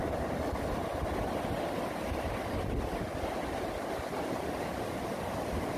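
Ocean surf washing onto the beach in a steady rush, with wind buffeting the microphone in low rumbling gusts, one stronger about two and a half seconds in.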